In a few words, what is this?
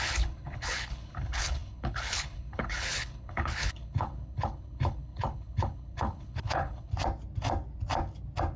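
knife chopping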